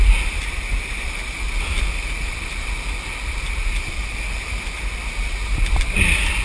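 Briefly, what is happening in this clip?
A rappeller working down a rock face.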